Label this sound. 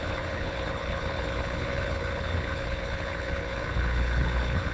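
paramotor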